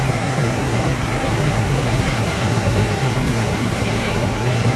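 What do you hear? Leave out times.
Steady low engine drone and road noise of a double-decker bus, heard from inside its upper deck.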